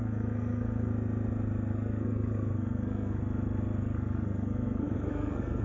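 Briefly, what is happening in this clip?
Dirt bike engine running under throttle as it is ridden, its pitch rising and falling with throttle and gear changes.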